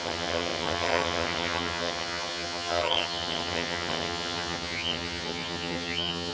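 Jungle nature recording: a steady rushing hiss of background ambience with several short, hooked bird calls over it, a few from about halfway on and a pair near the end.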